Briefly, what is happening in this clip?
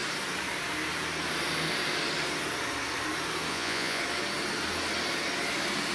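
Upright vacuum cleaner running steadily.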